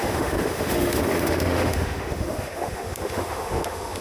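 Wind buffeting the microphone, a dense low rumble that eases after about two seconds, with a few small clicks near the end.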